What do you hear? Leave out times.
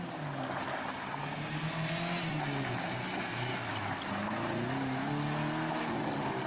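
Subaru Impreza rally car's flat-four engine revving hard on a gravel stage.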